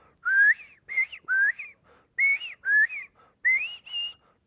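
A man whistling an imitation of the northern bobwhite's early-morning covey call, the 'koi-lee' of a covey waking up. It comes as a quick run of short two-note whistles, each note sliding upward, repeated about four times.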